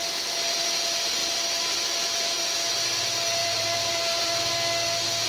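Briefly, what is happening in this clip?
500 W spindle of a mini CNC router running steadily, its router bit rough-carving a wooden relief panel: a constant high whine over the hiss of cutting wood, with a few humming tones that fade in and out as the machine moves.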